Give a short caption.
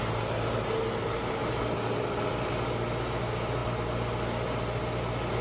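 A 1980 Cessna 172N's four-cylinder Lycoming O-320 engine and propeller running steadily in flight, heard as a constant drone from inside the cockpit.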